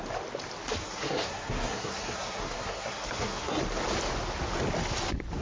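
Water rushing and splashing around a kayak as it is paddled down a chute of fast water, with irregular paddle splashes and wind buffeting the microphone. The sound cuts out for a moment near the end.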